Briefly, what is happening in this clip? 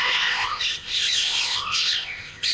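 Common mynas squawking and chattering, many harsh calls overlapping.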